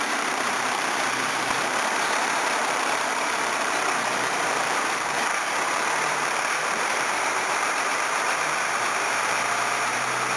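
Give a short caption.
Farm tractor's diesel engine running steadily.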